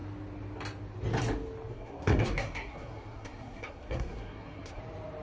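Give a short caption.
Old Schindler elevator's doors being shut and latched.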